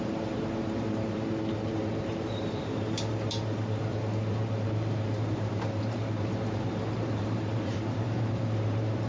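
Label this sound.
induction cooktop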